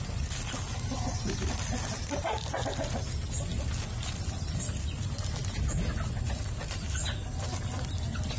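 Plastic wrap being slowly peeled from a marcot's soil-and-root ball, with faint crinkling. A short run of faint bird calls, like clucking, comes about two and a half seconds in, and a few weaker ones later.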